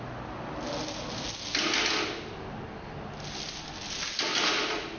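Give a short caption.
Heavy steel chains hung from a bench-press barbell rattling and jingling as they lift off and pile back onto the floor with each rep.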